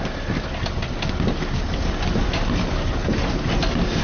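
A sport motorcycle with a flat rear tyre being pushed by hand over a concrete floor: rolling and scuffing noise with footsteps and many scattered small clicks and knocks.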